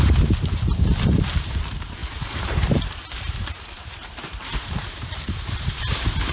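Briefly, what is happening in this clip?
Rustling and crinkling of the Marmot Tungsten UL 1P tent's fabric as it is handled, lifted and gathered up while being taken down, loudest in a few sharp handling bursts.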